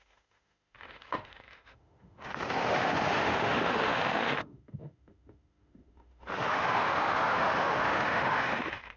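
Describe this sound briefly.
A car tyre rolling over and crushing brittle things: a blister pack of gumballs, a pile of dry spaghetti and a row of lollipops.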